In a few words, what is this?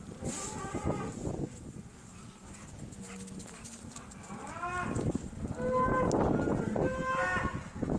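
cattle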